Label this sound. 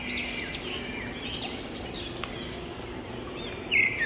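bird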